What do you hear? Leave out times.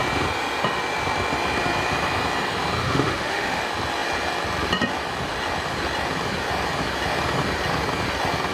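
Electric hand mixer switched on and running steadily, its beaters churning butter, cream cheese and powdered sugar in a glass bowl.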